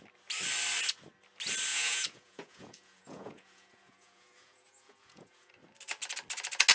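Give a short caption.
Cordless drill running in a dozen or so short bursts with pauses between, drilling pilot holes and driving screws through a chipboard fence board clamped to another.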